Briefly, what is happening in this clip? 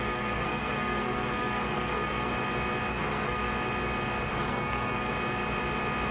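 Simulated CNC lathe machine sound from the Swansoft SSCNC simulator: a steady hum of several held tones as the spindle runs.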